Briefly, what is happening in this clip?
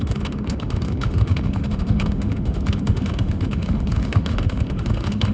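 Typing on a computer keyboard.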